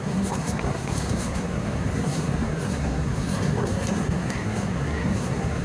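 Marker pen writing on a whiteboard: faint, scattered squeaks and taps of the felt tip on the board, over a steady low hum.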